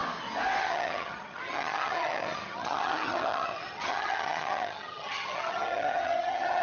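Wrestling crowd shouting together again and again, about once a second, with a few sharp smacks among the shouts. Near the end it becomes one long drawn-out crowd shout.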